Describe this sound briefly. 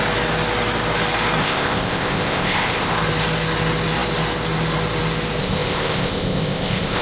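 Oxy-acetylene torch flame hissing steadily while brazing build-up onto a worn clutch rod pin hole, over a steady low hum.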